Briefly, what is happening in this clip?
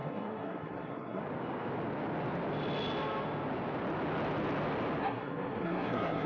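City street traffic: cars passing in a steady wash of engine and tyre noise.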